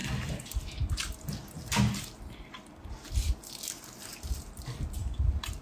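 Sauce-soaked leaf wrapper being peeled off a braised pork-belly parcel by gloved fingers: irregular wet, sticky crackles and clicks with soft low thumps.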